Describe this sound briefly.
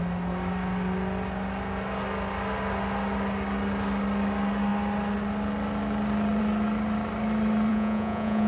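Diesel pickup truck's engine held at high revs under full load while pulling a weight-transfer sled.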